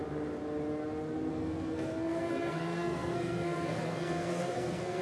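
Several Toyota AE86 race cars' engines running together on the starting grid, held at fairly steady revs before the race start, with a few of them rising and dipping in pitch.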